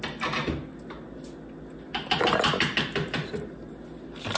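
Handling noises of pizza toppings being placed by hand: rustling and light knocks and clicks in short clusters, the loudest about halfway through.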